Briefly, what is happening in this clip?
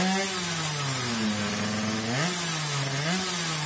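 Two-stroke underbone motorcycle engine idling steadily.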